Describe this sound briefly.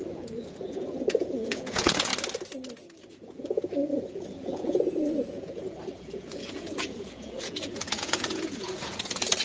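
A flock of Madrasi pigeons cooing continuously in a low, overlapping chorus, with a few brief louder rustles among the birds.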